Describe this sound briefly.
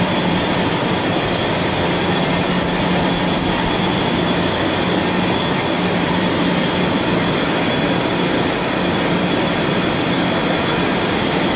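Heavy-duty vertical lathe running, its tool cutting a large metal ring on the turning table. A steady hum sits under dense, unbroken cutting noise.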